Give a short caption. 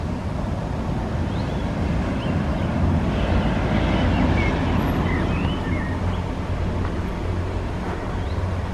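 Small birds chirping in short, scattered calls over a steady low rumble.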